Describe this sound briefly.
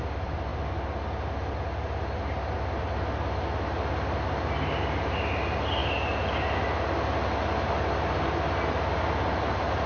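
Steady railway station and street ambience: a constant low hum and rumble.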